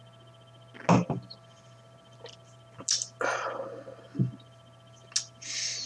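A man's mouth sounds as he tastes a sip of beer: a few lip smacks and tongue clicks and a soft breath or two, with short silences between.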